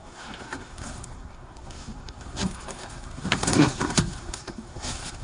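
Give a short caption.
Fishing landing net being handled in an inflatable boat: the mesh rustles, with small clicks, clinks and light knocks.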